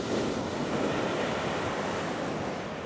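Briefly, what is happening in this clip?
Ocean surf on a sandy beach: a large wave breaks right at the shore and its foam washes up the sand.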